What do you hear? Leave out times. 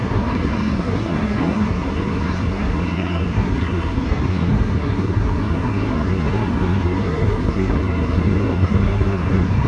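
Inside an electric suburban train running at speed: a steady rumble of wheels on track with a low motor hum.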